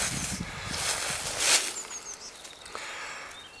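Footsteps rustling through dry leaves, grass and twigs in overgrown undergrowth, loudest in the first two seconds. A couple of faint, short, high bird chirps come in the quieter second half.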